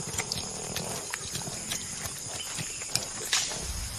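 A herd of white-lipped peccaries grunting as they move, with scattered sharp clicks and knocks, over a steady high-pitched background hum.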